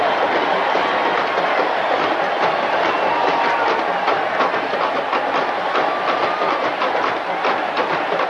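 A rapid clatter of drum hits from a marching band's percussion section over a loud wash of stadium crowd noise.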